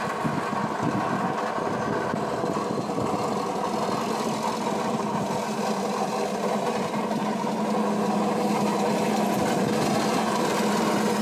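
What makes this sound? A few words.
construction machine engine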